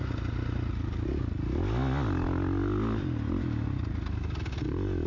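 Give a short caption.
A KTM 450 four-stroke motocross bike's engine being ridden hard, its revs climbing and dropping again and again as the rider opens and shuts the throttle and changes gear.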